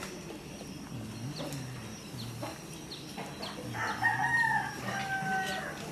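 A rooster crows once, a call of about two seconds starting about three and a half seconds in, over faint clicks and rustling.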